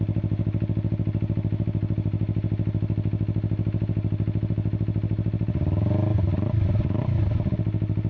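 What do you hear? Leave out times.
Yamaha R3's 321 cc parallel-twin engine idling steadily through a freshly fitted Akrapovič slip-on exhaust.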